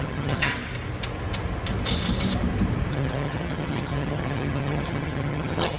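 Steady low machinery drone like a running engine, with a few light metallic clicks and taps from heavy cable lugs being handled on the busbars.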